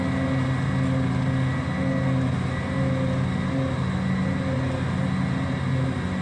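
Diesel engines of a forage harvester chopping wilted grass for haylage and of a tractor pulling a forage wagon past close by, together giving a loud, steady machine drone with a thin high whine over it.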